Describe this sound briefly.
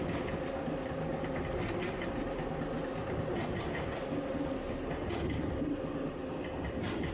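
Gear hobbing machine cutting a helical gear.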